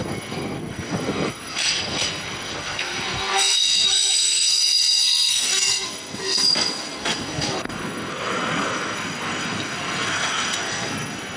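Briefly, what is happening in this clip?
Berlin S-Bahn class 480 train, pushed by an older class 275 set, rolling slowly over points.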